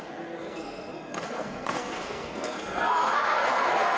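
Badminton rally: a few sharp racket smacks on the shuttlecock, about half a second to a second apart, the strongest near two seconds in. About three seconds in, spectators break into loud cheering and shouting as the point ends.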